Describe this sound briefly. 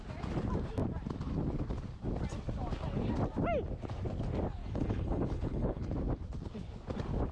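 Wind buffeting the microphone over the hoofbeats of a horse going at speed on a woodland track.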